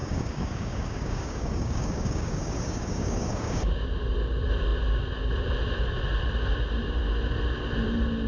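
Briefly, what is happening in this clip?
Heavy wind noise buffeting a motorcycle rider's camera at road speed.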